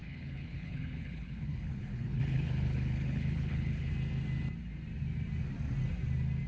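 Small gas string-trimmer engine running steadily; about six and a half seconds in, the trimmer starts cutting into tall weeds, adding choppy strikes of the line against the stems.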